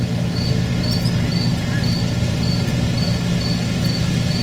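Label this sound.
cricket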